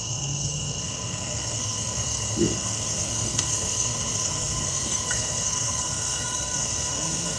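Gas hissing from a gas forge's burner as it is lit by hand, with a soft low puff about two and a half seconds in.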